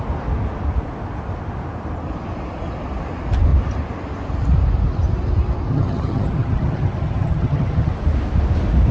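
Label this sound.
wind, train horn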